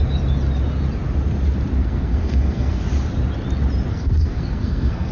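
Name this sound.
wind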